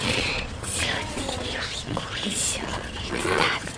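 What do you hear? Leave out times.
Soft, indistinct talking, quiet and breathy, with no clear words.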